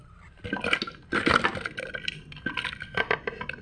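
Pieces of onion, ginger and lemongrass sliding off a plate and dropping into a blender jug, a run of irregular light knocks and clatters as they hit the jug and each other.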